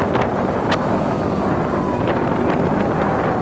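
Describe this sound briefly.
Motorcycle engines running and wind buffeting the microphone while riding in a group.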